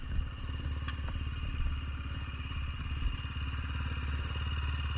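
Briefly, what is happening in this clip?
Dirt bike engine running at low, fairly steady revs.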